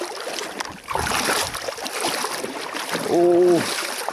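A person wading through shallow river water over a stony bed, the water sloshing and splashing around the legs. About three seconds in a man lets out a short held vocal sound, the loudest moment.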